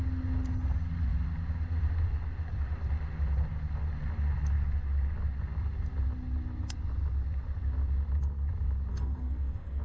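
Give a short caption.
2018 Subaru WRX's turbocharged flat-four breathing through a Nameless axle-back exhaust, heard from inside the cabin while driving.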